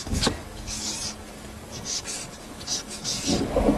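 Dry-erase marker writing on a whiteboard: a few faint, short scratchy strokes, with one sharp click about half a second in.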